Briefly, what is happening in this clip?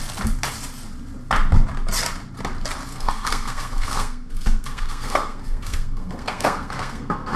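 Hands opening a retail box of Upper Deck hockey cards and tearing into the foil card packs: a run of crinkling and tearing wrapper sounds.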